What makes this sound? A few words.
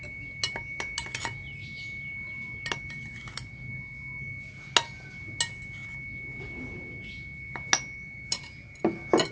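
sieve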